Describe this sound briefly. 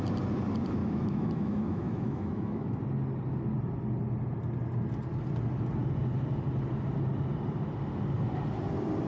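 Porsche Cayman GT4's flat-six engine running at low, easy revs with steady tyre and road noise, the car cruising slowly downhill. The engine pitch shifts a little now and then.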